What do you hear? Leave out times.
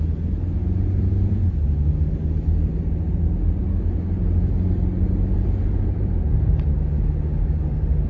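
Car engine and tyre noise heard from inside the cabin while driving.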